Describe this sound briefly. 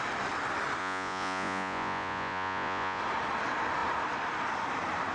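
A ChME3 shunting diesel locomotive's six-cylinder ČKD diesel engine running under power, a loud roar that swells and eases several times.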